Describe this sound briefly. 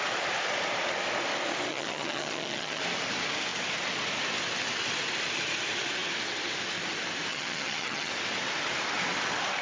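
Several battery-powered Plarail toy Shinkansen trains running together on plastic track: a steady mix of whirring gear motors and clattering wheels.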